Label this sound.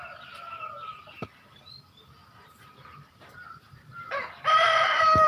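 rooster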